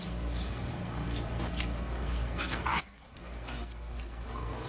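A dog whimpering softly.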